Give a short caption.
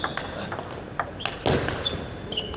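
Table tennis rallies: the ball clicks sharply off the players' bats and the table in quick exchanges, in several bursts separated by short pauses between points.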